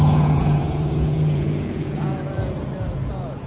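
A car engine running loud and low as the car drives past, its pitch rising slightly just after the start and then fading away over the last two seconds.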